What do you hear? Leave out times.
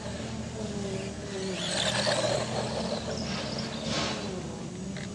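Brushed electric motor of an FTX Tracer RC buggy whining, its pitch rising and falling with the throttle.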